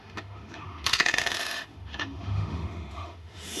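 Small plastic Lego pieces and minifigures clicking and rattling as hands handle them, with a quick dense rattle about a second in and a shorter one near the end.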